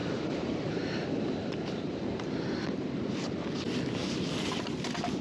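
Wind rushing over the camera microphone while riding a motorcycle, a steady low rumble, with a few sharp clicks scattered through it and a quick cluster of them near the end.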